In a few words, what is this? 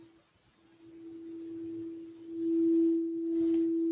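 singing bowl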